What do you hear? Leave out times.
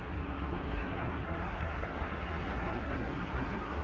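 Airbus A320-214's two CFM56-5B turbofan engines spooling up to takeoff thrust.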